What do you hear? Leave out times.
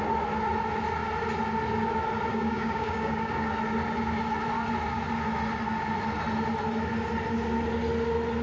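Vancouver SkyTrain car running along its elevated guideway, heard from inside. It makes a steady rumble with a whine of several tones from its linear induction motors. The tones drift slowly in pitch.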